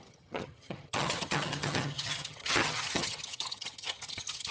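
Medicine packaging being handled close up: a cardboard box and blister pack crinkling and crackling as a tablet is got out, a quick run of small clicks and rustles that grows busier about a second in.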